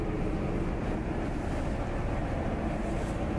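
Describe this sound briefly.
Soviet-built 81-717/81-714 metro train standing at the platform with a steady hum.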